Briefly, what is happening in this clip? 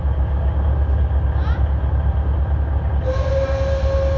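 Low, fast-pulsing rumble of a train approaching out of sight.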